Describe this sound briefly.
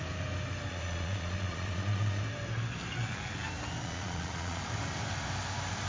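Corded electric drill mounted in a homemade drill-press stand, running under load as the bit is fed into a metal plate.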